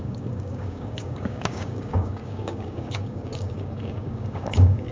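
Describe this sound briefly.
Fingers mixing and pinching chicken biryani rice on a tray, close to the microphone: scattered small clicks, squishes and scrapes, over a steady low hum.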